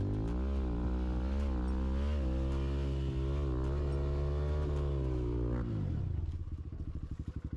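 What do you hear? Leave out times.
Single-cylinder four-stroke dirt bike engine revving up and down in bursts under load on a steep dirt climb.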